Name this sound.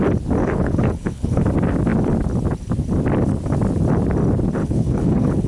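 wind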